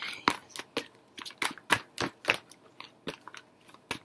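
A tarot deck being shuffled by hand: irregular crisp snaps and clicks of the cards, a few each second.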